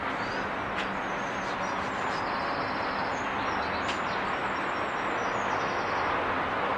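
Birdsong: high chirps and short rapid trills over a steady background hiss.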